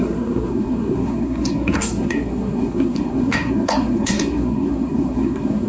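A few faint clicks and taps of a glass mixing bowl and spatula being handled as thick custard is tipped out over ladyfingers in a metal pan, the sharpest about halfway through, over a steady low hum.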